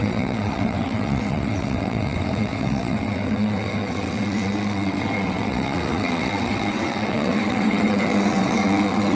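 A steady mechanical rumble with a faint constant hum, growing a little louder near the end.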